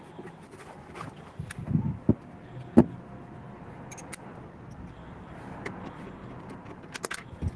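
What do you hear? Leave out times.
Hand tools and metal parts clinking and clicking at irregular intervals as fittings are put back in a car's trunk.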